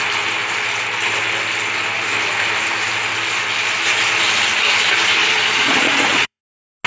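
Spiced onion-tomato gravy sizzling in a frying pan as fried pomfret pieces are slid in from a plate; the sizzle grows louder and crackles about four and a half seconds in, then cuts to silence for a moment near the end before resuming.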